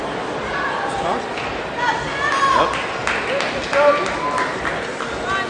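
Indistinct audience voices in a large hall: a steady murmur with scattered shouts and calls.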